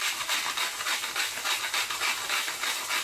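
Hand-twisted salt mill grinding salt: a steady run of gritty crunches, about four or five a second, that stops near the end.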